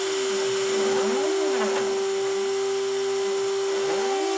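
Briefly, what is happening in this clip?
Hobby CNC router engraving cardboard: its rotary-tool spindle runs with a steady high whine.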